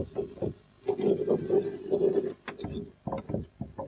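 Chalk writing on a blackboard: a run of short scraping and tapping strokes, some with a faint squeak, with a brief pause about a second in.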